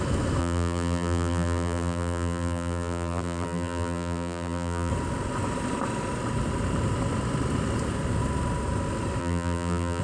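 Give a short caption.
Touring motorcycle's engine running steadily at low road speed on a gravel track, mixed with wind and road noise.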